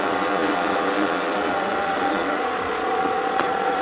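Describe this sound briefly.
Cheap Ooouse robot vacuum running in its slower, quieter mode: a steady motor whine made of several tones, with a few short sharp clicks.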